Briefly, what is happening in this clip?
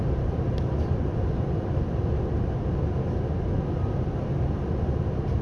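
Steady running noise of a Tokyu Oimachi Line express train heard from inside the car: wheels on rails and the car's rumble at speed.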